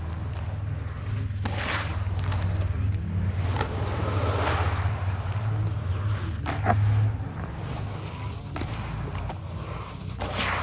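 Handfuls of wet sand squeezed and dropped back into a bucket of water, crumbling with irregular wet, gritty splats and crunches, over a low steady hum.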